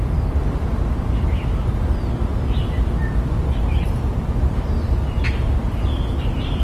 榕園, Jinhu Township - in the Park
in the Park, Birds singing, In the woods
Zoom H2n MS +XY